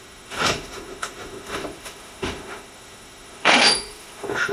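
Light clicks and rustles of handling at an idle scroll saw, then a sharp metallic clink with a brief ring about three and a half seconds in, followed by a short rattle, as a small metal hand tool is picked up from the workbench.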